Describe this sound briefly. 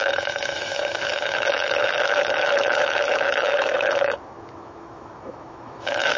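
Loud slurping through a drinking straw from a plastic cup, in two long, steady pulls.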